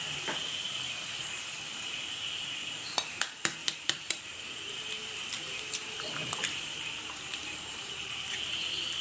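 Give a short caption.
Onion masala frying in oil in a kadai as eggs are cracked into it: a steady sizzle.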